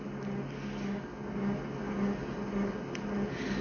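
Steady low electrical hum of an office photocopier standing ready, with a faint buzz that pulses evenly. A single faint tick comes about three seconds in, from a finger tapping the copier's touchscreen.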